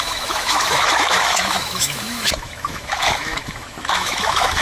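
River water splashing and lapping close to the camera, loudest in the first half, over a low steady hum. A few sharp clicks are scattered through it.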